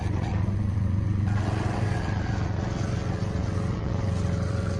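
A small engine running steadily, as on a pressure washer, and about one and a half seconds in the hiss of a foam cannon spraying soap onto the engine bay starts and carries on.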